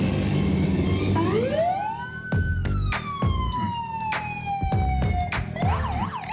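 Emergency vehicle siren winding up about one and a half seconds in, then sinking slowly in pitch, then switching near the end to a fast up-and-down yelp. Loud repeated thuds run through it.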